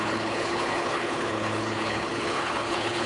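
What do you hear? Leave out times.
Plasser ballast tamping machine working the track: a steady diesel engine drone with a low hum that swells and eases in repeated cycles as the tamping unit works the ballast, with a few brief sharp hisses.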